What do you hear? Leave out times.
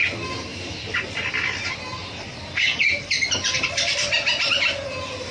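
Long-tailed shrike (pentet) singing in bursts of quick, high chattering notes separated by short pauses.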